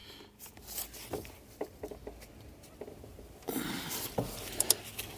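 Small plastic clicks and handling noises from ignition coil connectors being unlatched by gloved hands, with a short rustle about two-thirds of the way through.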